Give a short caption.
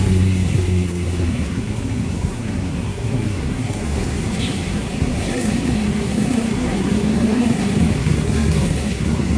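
Road traffic passing close by.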